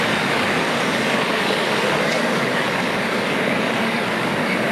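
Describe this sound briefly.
Double-stack intermodal container well cars rolling steadily past: a continuous rumble of steel wheels on rail with clickety-clack, and brief high-pitched wheel squeals now and then.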